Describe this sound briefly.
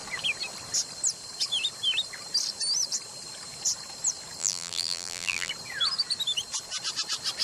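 Many wild birds singing and chirping together in a forest soundscape: dense, overlapping short calls and whistles, over a steady high-pitched drone.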